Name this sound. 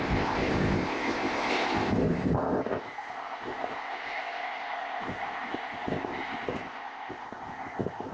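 train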